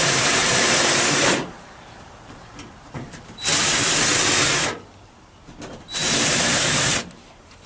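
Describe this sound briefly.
DeWalt cordless drill boring through a garage door panel, running hard in several long stretches with a steady motor whine that sags in pitch under load.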